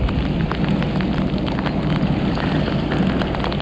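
Rain falling, with many small irregular taps of drops striking close to the microphone.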